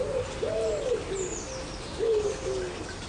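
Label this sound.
bird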